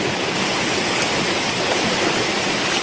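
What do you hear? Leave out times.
Rocky stream running steadily, a constant rush of water, with a few short scrapes and knocks from a twig broom sweeping mud along a concrete channel.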